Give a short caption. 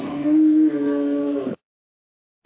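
A bull mooing: a shorter call.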